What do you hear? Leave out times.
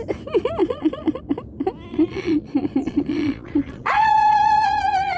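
Ginger-and-white cat meowing.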